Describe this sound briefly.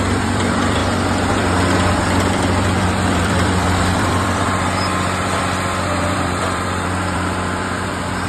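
Volvo vibratory road compactor's diesel engine running steadily, with a deep, even hum from the vibrator under it.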